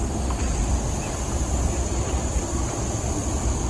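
Wind buffeting the camera microphone as a steady, uneven low rumble, with a steady high-pitched hiss above it.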